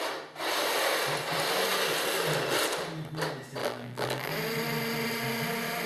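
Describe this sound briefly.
Heng Long 1/16 RC tank's electric drive motors and gearboxes whirring in short bursts.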